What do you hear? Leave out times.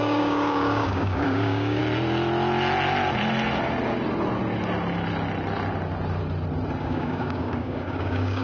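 A single race car's engine lapping a short oval. The revs climb on the straights and drop off into the turns, over and over, so the engine note keeps sweeping up and falling back.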